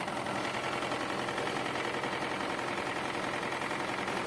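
DT-75 crawler tractor's turbocharged SMD diesel engine idling steadily, breathing out through a newly fitted silencer.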